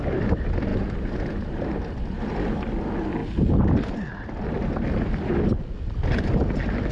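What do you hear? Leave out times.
Wind rushing over the camera microphone and tyres rolling over a dirt trail as a mountain bike descends, with a few louder knocks from the bike over bumps.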